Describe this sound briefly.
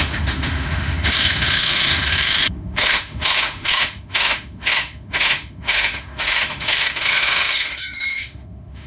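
Jigsaw with a fine metal-cutting blade cutting 2 mm aluminium sheet at a relatively slow speed, in stretches.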